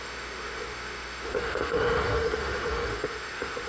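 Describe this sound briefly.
Hurricane-force wind rushing and buffeting the microphone.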